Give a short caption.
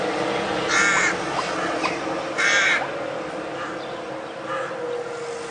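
Crow cawing.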